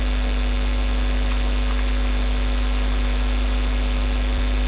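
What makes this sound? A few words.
mains hum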